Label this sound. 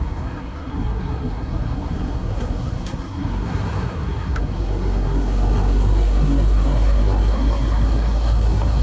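truck engine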